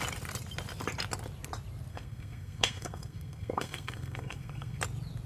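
Scattered light clicks, taps and knocks of cooking utensils being handled, with one sharp clink a little under two and a half seconds in, over a low steady hum.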